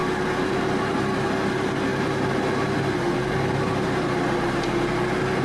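Steady background hiss with a faint constant hum and no distinct events: room tone.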